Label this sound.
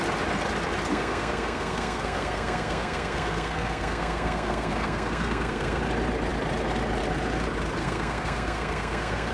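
truck engine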